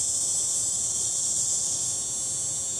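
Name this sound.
insect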